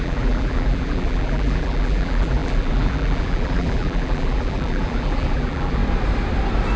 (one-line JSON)
{"title": "臺北市立聯合醫院仁愛院區, Taipei City - By walking to the hospital", "date": "2015-07-24 13:26:00", "description": "By walking to the hospital", "latitude": "25.04", "longitude": "121.55", "altitude": "17", "timezone": "Asia/Taipei"}